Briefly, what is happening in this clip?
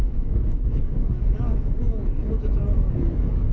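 Steady low rumble of road and engine noise inside a moving car's cabin, with faint voices now and then under it.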